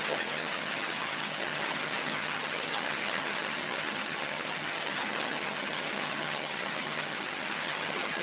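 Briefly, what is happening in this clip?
Forest stream rushing steadily over rocks.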